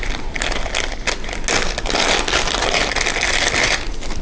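Clear plastic zip-top bag crinkling as it is handled and opened, with one sharp click about one and a half seconds in.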